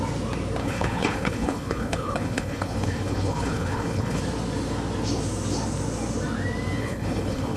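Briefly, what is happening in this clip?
Spatula knocking and scraping on a frying pan while a pancake is worked in it.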